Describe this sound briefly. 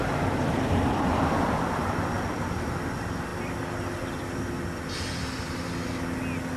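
Steam locomotive slowly shunting narrow-gauge goods wagons, with a steady rolling rumble.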